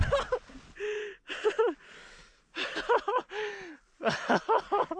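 A snowboarder's breathless, wordless vocal sounds while riding through deep powder: short gasps and voiced noises of effort in quick clusters, with hard breathing between them.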